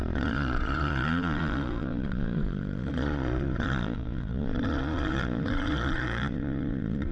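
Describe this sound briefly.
Race ATV engine revving up and down as the quad is ridden hard over a dirt trail.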